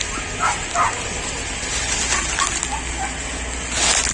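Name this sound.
animal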